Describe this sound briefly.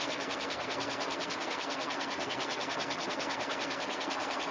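Air-jet loom weaving denim at full speed.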